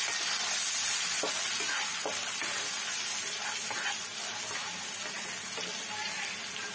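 Ginger, garlic, onion and green chilli paste sizzling in butter in a kadai, being sautéed until its raw smell goes. A spatula scrapes and taps against the pan a few times as it is stirred, mostly in the first half.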